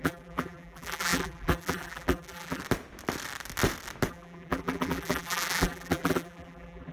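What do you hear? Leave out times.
DPA 8010 consumer firework battery (cake) firing a rapid, continuous barrage of shots that burst overhead.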